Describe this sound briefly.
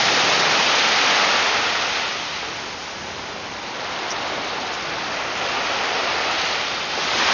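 Small sea waves breaking and washing up a sandy beach.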